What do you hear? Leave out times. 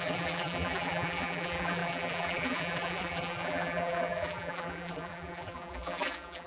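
The drive motor and gearing of a homemade spinning fairground ride running as the arm spins up, a steady mechanical whir with a whine that rises and falls in pitch.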